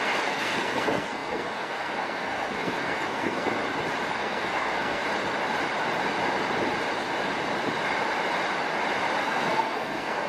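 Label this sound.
freight train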